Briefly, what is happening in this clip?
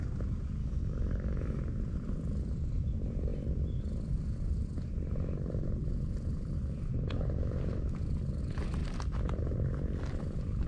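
Tortoiseshell cat purring steadily while being stroked on the head and chin.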